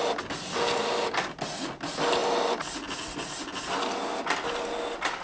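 Canon inkjet printer printing photos: the print head runs in repeated passes about a second long, each with a faint whine, with clicks in between.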